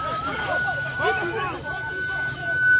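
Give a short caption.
Street crowd shouting and chattering over a steady, high siren tone that wavers slightly in pitch.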